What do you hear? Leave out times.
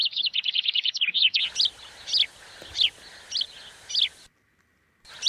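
Birds chirping.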